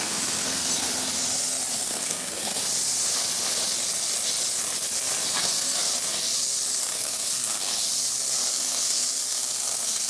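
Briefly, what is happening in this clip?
A rotary lawn mower's engine runs steadily as it cuts grass. Later it gives way to the higher, rasping run of an engine-driven brush cutter trimming the lawn.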